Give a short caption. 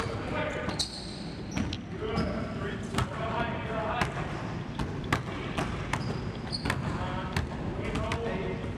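Basketball bouncing on a hardwood gym floor, many irregularly spaced bounces, with voices talking underneath.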